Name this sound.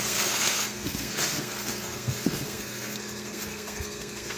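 paper wrapping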